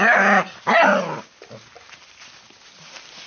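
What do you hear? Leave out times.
Six-week-old Vizsla puppies vocalizing.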